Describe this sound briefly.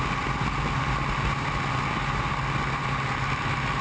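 Open-cockpit biplane's engine and propeller running steadily in cruise flight, a constant drone with rushing airflow over the open cockpit, holding the same pitch and level throughout.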